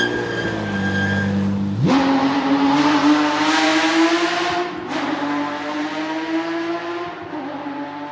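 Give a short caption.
Porsche 911 rally cars' flat-six engines at full throttle, climbing in pitch through the gears with a short drop at each shift.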